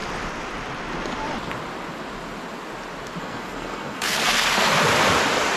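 A steady rush of water and wind, then about four seconds in a sudden loud splashing hiss lasting about two seconds, as a bicycle is ridden into shallow seawater.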